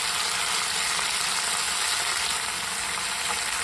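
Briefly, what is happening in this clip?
Oysters and cabbage sizzling in butter in a frying pan, stirred with a spatula, with a few light knocks.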